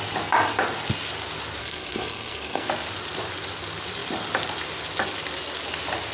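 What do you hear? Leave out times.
Sliced onions with curry leaves and crushed ginger, garlic, cumin and pepper sizzling in hot oil in a nonstick kadai as they sauté, with a steady hiss.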